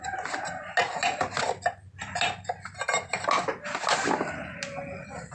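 Irregular metal clinks and knocks as tools work a worn ball joint loose from its mount after its rivets have been ground off.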